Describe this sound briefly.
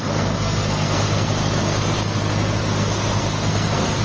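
Light aircraft's piston engine and propeller droning steadily inside the cabin.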